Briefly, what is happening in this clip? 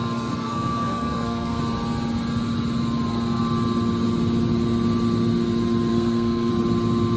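Hydraulic power unit of a scrap metal baler running.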